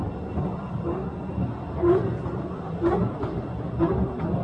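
Open-car cave train rolling along its track through a rock tunnel: a steady low rumble with a short, regular beat about once a second.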